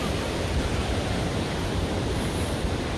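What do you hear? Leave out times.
Outdoor ambience dominated by a steady, fluctuating low rumble of wind on the microphone.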